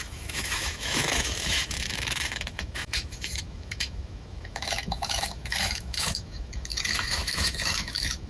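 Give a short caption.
Paper memo sheets being handled and arranged on a journal page: rustling, sliding scrapes in a few stretches, with three sharp taps.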